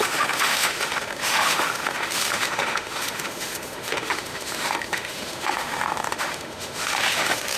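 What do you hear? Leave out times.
Crispy crust of a pressure-fried whole chicken crunching and crackling as it is pulled apart with metal tongs.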